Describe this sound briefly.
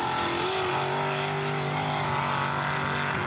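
Mega truck engines running hard at high revs, the pitch repeatedly climbing and dropping as the drivers work the throttle through the run.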